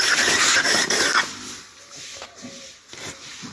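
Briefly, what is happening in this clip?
Steel blade being honed back and forth on a sharpening stone: quick, even rasping strokes.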